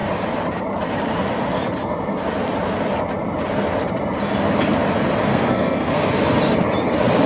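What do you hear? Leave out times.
Diesel locomotive engine running as the locomotive approaches slowly at low speed, steadily growing louder as it draws near.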